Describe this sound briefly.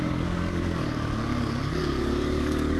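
KTM 350 EXC-F dirt bike's single-cylinder four-stroke engine under way from the rider's seat.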